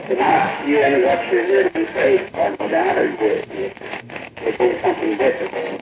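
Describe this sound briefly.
Speech only: a man preaching, on an old sermon recording.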